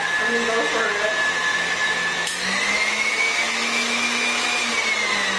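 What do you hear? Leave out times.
KitchenAid Ultra Power tilt-head stand mixer running, its motor whining steadily as the whisk beats cream in a steel bowl.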